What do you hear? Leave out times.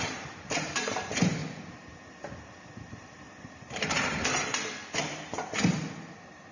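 Automatic lead-bullet casting machine cycling.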